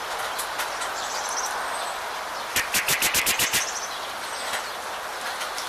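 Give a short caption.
Steady hiss of falling rain with birds.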